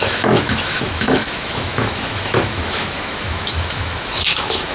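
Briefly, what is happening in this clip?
Close-miked wet mouth sounds of eating with the fingers: lip smacks, sucking and licking sticky ogbono soup off the fingers, with some chewing.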